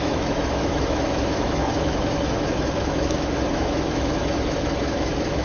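Steady low mechanical hum with two held tones over a low rumble.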